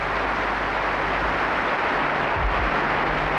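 A large audience applauding, a steady even clapping that swells slightly.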